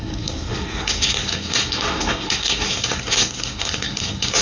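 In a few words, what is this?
plastic wrap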